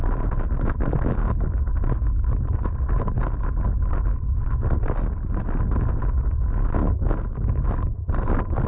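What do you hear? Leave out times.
Full-suspension mountain bike (2011 Giant Trance X0) riding fast down a rocky trail: tyres crunching over loose rock and gravel, with many sharp rattles and knocks from the bike over the terrain, over a heavy low rumble of wind and vibration on the bike-mounted camera.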